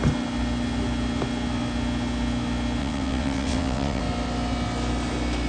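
Low, steady electrical hum from equipment in the room, with a faint click about a third of a second in.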